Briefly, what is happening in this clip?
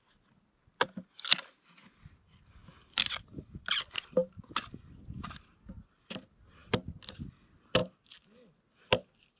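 A wooden tool handle being worked by hand against a log: short scraping strokes.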